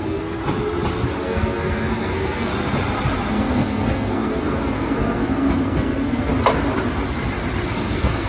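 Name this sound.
electric train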